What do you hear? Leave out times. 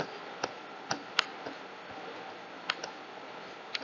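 Computer mouse clicking, about seven sharp, irregularly spaced clicks as the page is scrolled and navigated, over a faint steady hiss.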